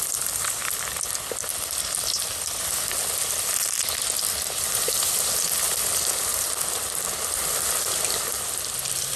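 Semolina-coated bitter gourds deep-frying in hot oil: a steady sizzle that sets in as the first piece is lowered in, with scattered crackles and pops.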